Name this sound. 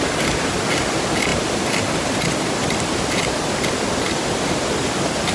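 scissors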